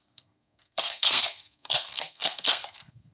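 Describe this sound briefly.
Sharp metallic clicks.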